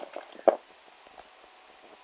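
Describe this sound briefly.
Small novelty erasers clicking and rustling against each other as they are picked up and shuffled in a pile, in short irregular clusters with pauses of faint hiss between.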